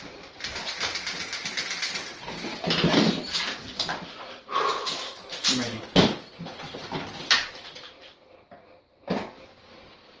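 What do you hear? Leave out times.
3x3 speedcubes being turned fast by hand.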